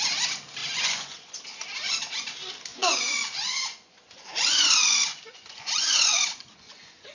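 High whine of small electric RC car motors, rising and falling in pitch as they are throttled, in about four bursts of a second or so each.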